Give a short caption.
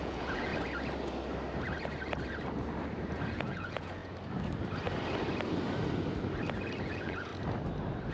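Surf breaking and washing up a stony beach, swelling and easing, with wind buffeting the microphone.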